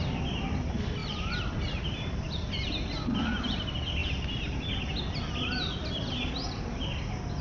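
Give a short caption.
Several birds chirping and trilling.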